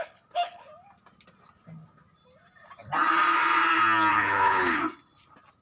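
A cow mooing once, a single long call of about two seconds about halfway through, dropping in pitch as it ends.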